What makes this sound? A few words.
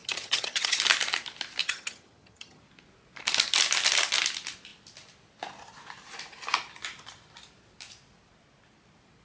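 packaging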